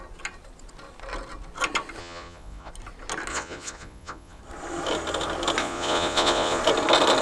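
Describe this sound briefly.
Light clicking and rattling as the mill's saw head is adjusted by hand.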